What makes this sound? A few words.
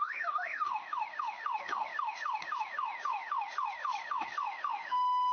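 car alarm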